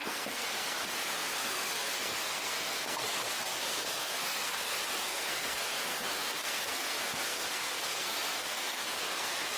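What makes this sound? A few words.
noise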